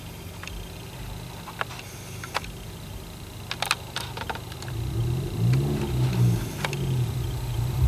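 Car subwoofers playing deep bass, an intermittent low roar that swells much louder about four and a half seconds in, with a few faint clicks.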